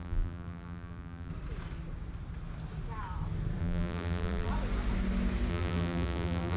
Dazhi St., Shigang Dist., Taichung City - Old community night
Old community night, traffic sound, The store is closed for rest, Binaural recordings, Sony PCM D100+ Soundman OKM II
Shigang District, Taichung City, Taiwan, 1 November